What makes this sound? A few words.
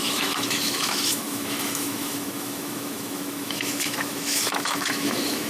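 banknote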